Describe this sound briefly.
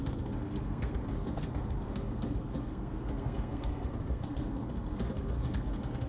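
Computer keyboard being typed on: irregular runs of key clicks, over a steady low hum.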